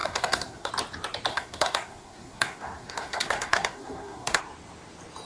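Typing on a computer keyboard: quick runs of keystrokes that stop about four seconds in.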